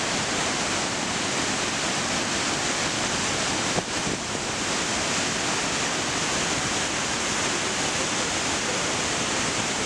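The Rhine Falls, a large river waterfall, pouring over its rocks: a loud, steady rush of falling and churning water.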